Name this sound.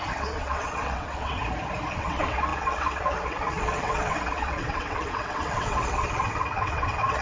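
traffic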